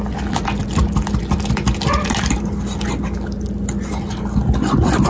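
A small wire whisk beats thin crepe batter in a ceramic bowl, making a string of light clicks and scrapes against the bowl, a little louder near the end.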